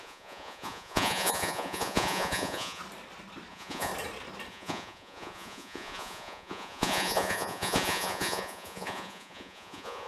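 Boxing gloves striking a Leone heavy bag in combinations: a run of quick thuds, with two heavier flurries about one and seven seconds in.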